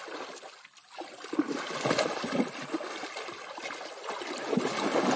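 Water splashing and sloshing as an elephant calf moves and plays in a shallow muddy pool, with a short lull a little over half a second in and sharper splashes later on.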